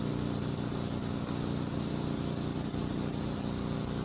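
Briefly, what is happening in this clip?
Steady hiss and low hum with no other sound: the noise floor of a silent film's transfer, which carries no soundtrack.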